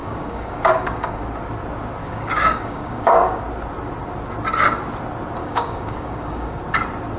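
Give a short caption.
Hand skip trowel working joint compound onto drywall for a skip-trowel texture.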